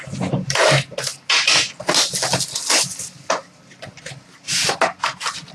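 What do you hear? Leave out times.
Plastic shrink wrap being cut and torn off a trading-card box, and a foil card pack torn open and its wrapper crinkled. The sound comes in irregular bursts of crackling and rustling.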